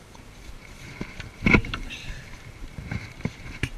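Handling noise on a body-worn action camera: scattered knocks and rubbing as a sleeve and hand brush against it. The loudest knock comes about one and a half seconds in, and smaller clicks follow in the second half.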